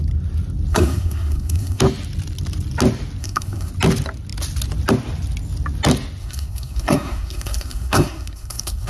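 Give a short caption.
Nedfoss 15-inch camp hatchet chopping into a dried-out, very hard branch.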